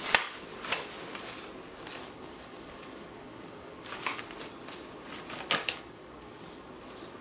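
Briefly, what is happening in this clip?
Clicks, knocks and rattles from the frame joints of an Arm's Reach co-sleeper as it is pushed and folded, in scattered single clacks over a low room hum.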